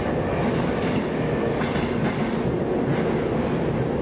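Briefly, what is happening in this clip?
Ride noise inside a Moscow Metro 81-775/776/777 "Moskva 2020" train car running at steady speed between stations: a loud, even rumble of wheels on rail, with short high wheel squeaks now and then.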